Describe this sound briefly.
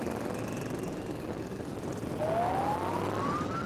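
Motorcycles riding past one after another, each engine swelling and falling away as it goes by.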